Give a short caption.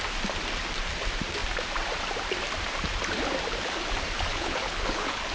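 Footsteps sloshing through shallow floodwater over a steady watery hiss, with scattered small knocks and splashes.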